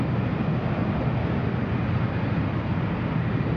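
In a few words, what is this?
jet aircraft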